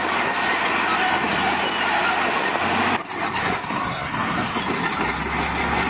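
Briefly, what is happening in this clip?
Komatsu D58E crawler bulldozer's diesel engine running while its steel tracks clank and squeal as it moves.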